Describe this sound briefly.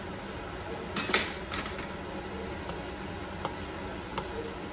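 Wooden spatula stirring and knocking against a nonstick pan of cooked orange chicken.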